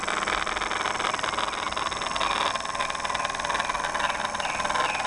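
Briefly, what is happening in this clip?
Small homemade brushless electric motor spinning a propeller, running with a steady whirring hum that holds constant pitch.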